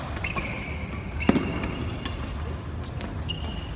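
Badminton rally: sharp racket strikes on the shuttlecock about once a second, the loudest about one and a half seconds in, with short squeaks of shoes on the court floor.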